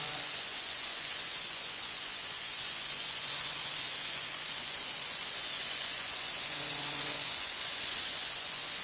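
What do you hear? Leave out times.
Pressure washer wand spraying a high-pressure water jet onto a brick wall: a loud, steady hiss with a low hum underneath.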